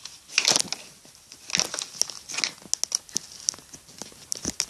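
Handling noise from hands moving plastic fashion dolls: a brief rustle about half a second in, then a string of irregular sharp clicks and taps.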